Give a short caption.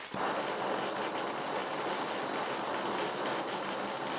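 Wilesco toy steam engine running fast.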